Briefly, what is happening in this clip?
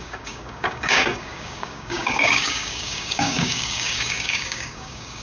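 Lab ware being handled: a few sharp clinks and knocks of metal and ceramic.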